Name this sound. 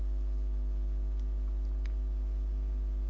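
electrical hum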